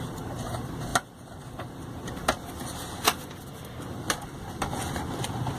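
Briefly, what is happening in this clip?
Scattered sharp metallic clicks and clatter of a Pioneer DEH-1280MP car stereo's sheet-metal chassis being handled and worked with a screwdriver.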